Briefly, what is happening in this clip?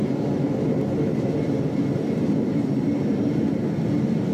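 Metre-gauge electric train running along the line, heard from the driver's cab.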